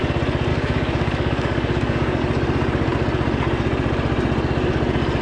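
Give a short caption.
A 13-horsepower riding lawn tractor engine running steadily while the tractor is driven along.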